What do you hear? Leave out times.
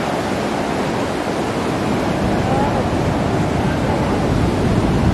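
Steady, even rush of the Great Falls of the Passaic River and the fast white water below it.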